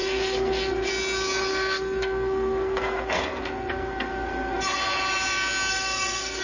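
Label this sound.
jointer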